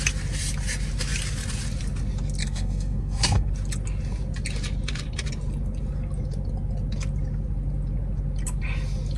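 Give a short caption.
Food wrapper rustling and crinkling in several bursts.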